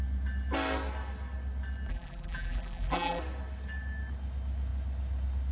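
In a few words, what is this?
train horn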